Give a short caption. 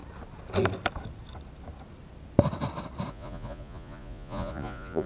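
Scattered scrapes, clicks and light knocks from handling the camera close around a tin-can tealight hobo stove.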